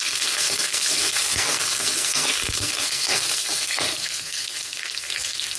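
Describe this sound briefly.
Curry leaves, mustard seeds, chana dal and dried red chilli pieces sizzling and crackling in hot coconut oil in a steel kadai: a South Indian tempering.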